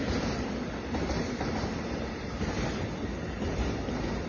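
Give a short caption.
EU07 electric locomotive passing close at the head of a loaded container freight train.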